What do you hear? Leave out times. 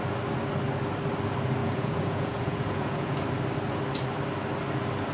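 Steady background hum with one constant tone, over which orange paper strips faintly rustle and tick as they are woven through a slit paper fish.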